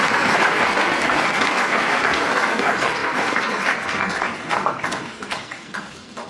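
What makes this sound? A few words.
applause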